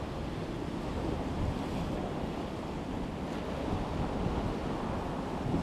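Wind buffeting the microphone over the steady wash of sea waves: a loud, even rumbling noise.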